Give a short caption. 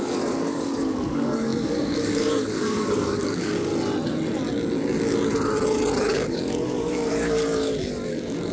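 Several race car engines running together on a track, their pitch rising and falling as they go.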